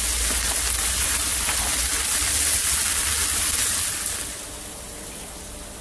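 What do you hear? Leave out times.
Minced meat and onions sizzling in a hot wok, with a few light knocks of the stirring spoon.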